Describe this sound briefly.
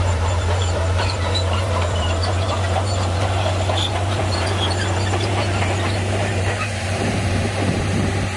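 Shantui bulldozer's diesel engine running steadily with a deep, even drone, with scattered small clicks and clanks over it.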